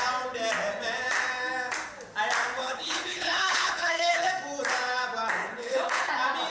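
A small group of young people singing together while clapping their hands in a steady rhythm.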